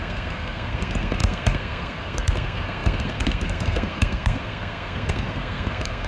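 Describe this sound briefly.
Typing on a computer keyboard.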